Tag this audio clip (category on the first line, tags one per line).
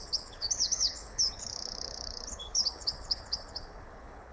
Soundscapes > Nature
field-recording
nature
alice-holt-forest
natural-soundscape
meadow
soundscape
phenological-recording
raspberry-pi